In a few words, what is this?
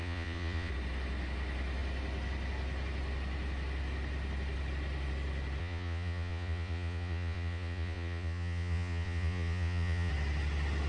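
bus engine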